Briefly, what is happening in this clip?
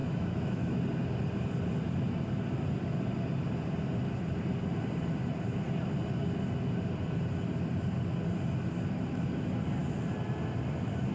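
Steady in-flight cabin noise of a Boeing 737-800 heard from a window seat over the wing: an even, low rush of airflow and CFM56-7B engine noise.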